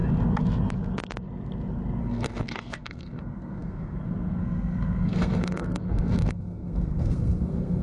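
Car driving, heard from inside the cabin: a steady low rumble of engine and road noise, with several sharp clicks and knocks scattered through it.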